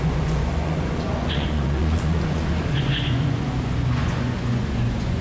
Guangfeng Rd., Fengbin Township - Small tribes
In the temple plaza, Birdsong, Traffic Sound, Small tribes
Zoom H2n MS+ XY